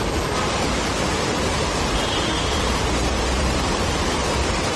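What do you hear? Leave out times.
Heavy rain pouring onto paving stones and streets, a steady dense hiss with a low rumble underneath.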